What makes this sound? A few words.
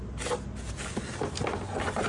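paper packaging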